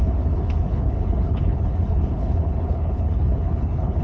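Steady low rumble of road and engine noise heard from inside a vehicle cabin while driving at highway speed, with a faint steady hum over it.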